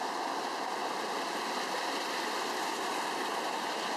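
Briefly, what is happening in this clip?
Rushing of a rain-swollen, flooding forest stream: fast muddy water pouring over its bed and down a small cascade in a steady, even rush.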